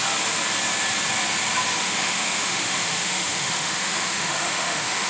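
Steady, even hum and hiss of a reverse-osmosis water treatment plant in operation.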